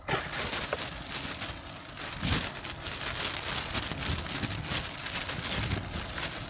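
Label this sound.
bubble wrap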